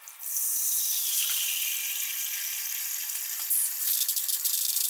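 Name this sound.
running water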